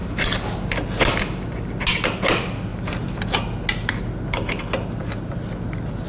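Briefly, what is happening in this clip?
Irregular light metallic clicks and clinks of a small flat wrench working the collet of a plunge router while a router bit is fitted and tightened.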